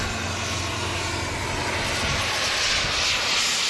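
Oxy-acetylene torch flame hissing against a steel truck frame rail, the hiss growing louder about halfway through. A steady low hum lies under it and fades about halfway.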